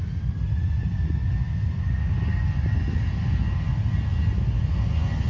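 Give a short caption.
Ryanair Boeing 737's twin jet engines at takeoff power as the airliner starts its takeoff roll.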